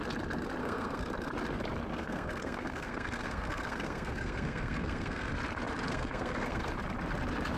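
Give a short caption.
Mountain bike descending a rough downhill trail: tyres rolling over dirt and stones, with the bike rattling and clattering over the bumps.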